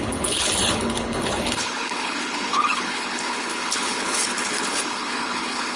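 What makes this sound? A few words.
plastic wrapper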